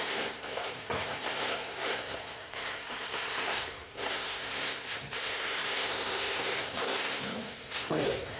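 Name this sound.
tissue paper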